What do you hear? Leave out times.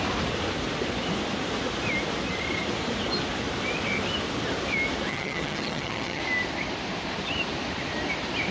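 Steady rush of running water.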